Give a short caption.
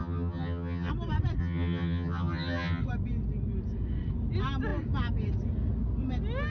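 Steady low rumble of road and engine noise inside a car driving on a highway, with a person's voice going on over it almost the whole time.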